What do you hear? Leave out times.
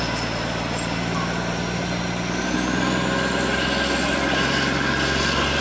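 Mk45 narrow-gauge diesel locomotive pulling away with its train. The engine note steps up several times as it gathers speed.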